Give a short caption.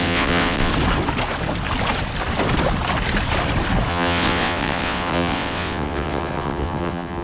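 Water rushing and slapping along the hull of a small wooden canoe yawl under sail in choppy water, with wind buffeting the microphone in a low, steady rumble.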